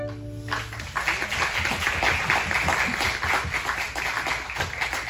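The last held chord of several fiddles and an acoustic guitar dies away, and about a second in an audience starts applauding. The applause thins out near the end.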